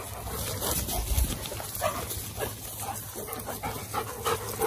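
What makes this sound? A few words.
dog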